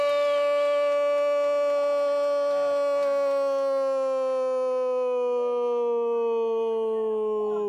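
Football narrator's long goal shout, "gol" drawn out as one loud held vowel for almost eight seconds, its pitch slowly sinking, cut off just before the end. It marks a goal just scored.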